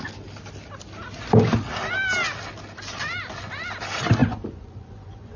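Kitten mewing: four short high mews that rise and fall, with a single thump about one and a half seconds in.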